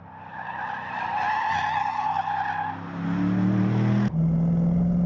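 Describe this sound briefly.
Twin-turbocharged V8 sports sedan engines running and accelerating, the pitch stepping with gear changes.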